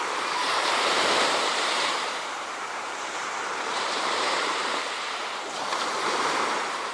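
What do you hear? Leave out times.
Sea waves washing onto a beach.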